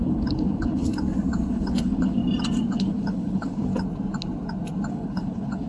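A vehicle's turn-signal indicator ticking steadily, about three clicks a second, over the low hum of road and engine noise inside the cabin as the vehicle makes a turn.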